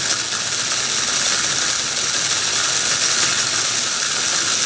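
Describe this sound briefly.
Small DC electric motor driving a toy windmill through reduction gears and a gear pair, whirring with a gear-meshing rattle.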